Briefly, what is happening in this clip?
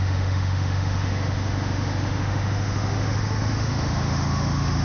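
Scania 143M 420's 14-litre V8 diesel engine idling with a deep, steady note.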